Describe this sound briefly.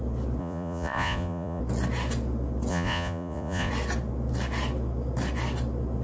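Kitchen knife chopping raw shrimp on a wooden cutting board.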